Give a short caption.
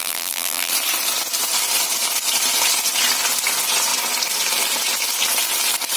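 Batter-coated fish fillets deep-frying in hot oil in a steel kadhai.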